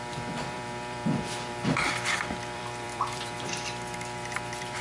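Steady electrical hum, with a few faint knocks and scrapes as a wet plaster rock casting and a paintbrush are handled.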